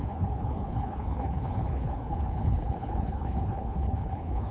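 A train running past on the rails, a steady rumble with a continuous mid-pitched hum over it.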